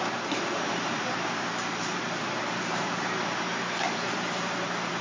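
Steady kitchen background hum with a faint click about half a second in and a light knock about four seconds in, as a plastic container of salt is handled over a steel bowl.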